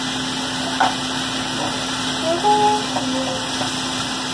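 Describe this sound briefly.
A steady low electrical hum.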